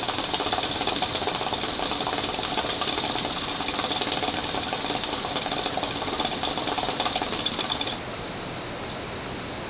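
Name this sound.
hookah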